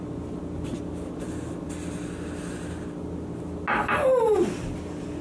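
A few faint clinks and handling sounds from a small glass, then a loud vocal cry from a child that slides down in pitch for about a second, a reaction to the sour pickle juice.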